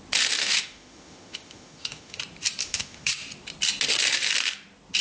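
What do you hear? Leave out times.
Typing on a keyboard: irregular runs of sharp key clicks in bursts, with short pauses between them.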